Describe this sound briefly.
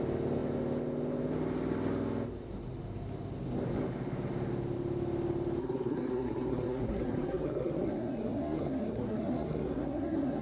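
Stock car's V8 engine running hard at speed on a race track, heard from inside the car.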